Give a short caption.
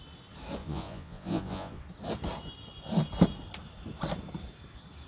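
Kitchen knife cutting a beetroot on a plastic cutting board: irregular knocks of the blade against the board as the beet is sliced into chunks.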